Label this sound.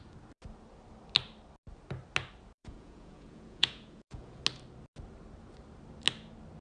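diamond painting pen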